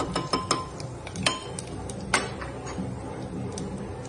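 A metal spoon clinking against an aluminium pressure cooker while stirring spices frying in oil: a quick run of ringing clinks in the first second, then two more single clinks about one and a half and two and a half seconds in.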